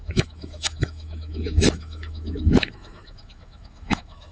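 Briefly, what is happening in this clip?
Car tyre rolling slowly over plastic-wrapped snack sausages and mashed food on asphalt, crushing them with a string of about nine sharp pops and cracks, over a low steady rumble from the idling car.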